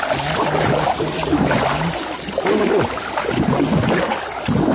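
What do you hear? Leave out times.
Water sloshing and splashing with irregular rustling, as of someone moving through shallow river water.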